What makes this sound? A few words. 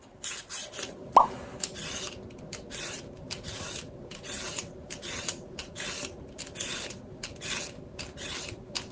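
vegetable peeler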